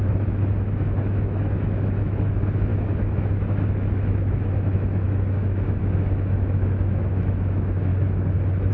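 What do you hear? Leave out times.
Kawasaki Z750S motorcycle's 748 cc inline-four engine droning steadily at a cruise, under a constant rush of wind and road noise.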